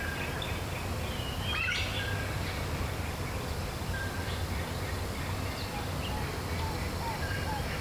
草湳溼地, 桃米里, Puli Township - Bird sounds
Wetlands, Bird sounds
Zoom H2n MS+XY
Puli Township, Nantou County, Taiwan, 27 March, 09:10